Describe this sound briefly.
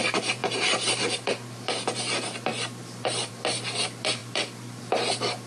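Chalk writing on a blackboard: a run of short scratching strokes with sharp taps where the chalk meets the board, over a faint low hum.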